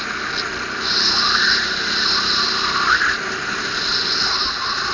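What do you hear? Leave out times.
Go-kart engine running at race speed, its pitch rising and falling several times as the driver works the throttle through the corners.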